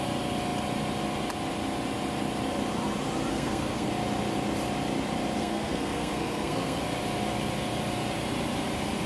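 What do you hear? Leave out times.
Okuma 2SP-150HM twin-spindle CNC turning center running, a steady machine hum with several steady tones as its spindle turns a part in the chuck.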